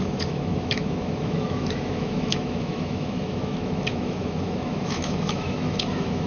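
Close-up chewing of broccoli, with irregular wet mouth clicks and smacks.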